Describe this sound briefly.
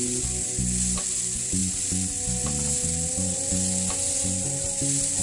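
Diced potatoes and carrots sizzling steadily as they fry in a pan, stirred with a plastic spatula that scrapes and taps against the pan many times.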